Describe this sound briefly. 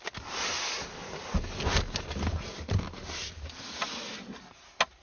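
Metal cookware and dishes clinking, rattling and scraping as they are packed into a wooden under-floor storage box, with irregular knocks and rustles of handling.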